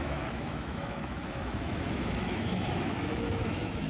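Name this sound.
traffic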